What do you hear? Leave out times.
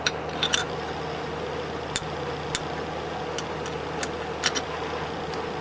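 Light metal clicks and ticks, a dozen or so spread unevenly, as a new thrust plate is handled and seated over the shaft onto the TD05H turbocharger's center section, over a steady low hum.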